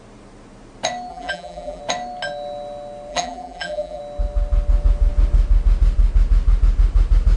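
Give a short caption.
A 1971 two-tone doorbell chime ringing ding-dong: three ding-dongs in quick succession.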